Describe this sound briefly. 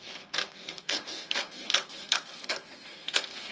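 Scissors cutting out a paper sewing pattern.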